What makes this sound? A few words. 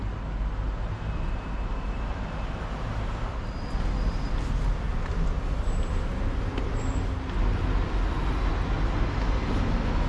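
traffic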